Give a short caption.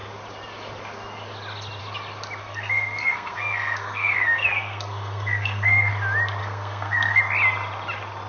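Great tit singing.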